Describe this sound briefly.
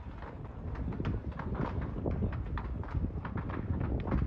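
Indistinct voices in the background over a continuous outdoor rumble.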